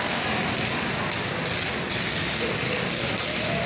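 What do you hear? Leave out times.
Several riding lawn mower engines running together under load as the mowers push and ram each other, a dense steady mechanical noise with a few sharp knocks.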